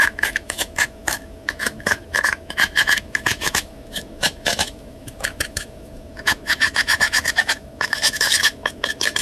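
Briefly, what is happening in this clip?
Pressed powder eyeshadow being scraped and crumbled out of the palette pans with a small pointed tool.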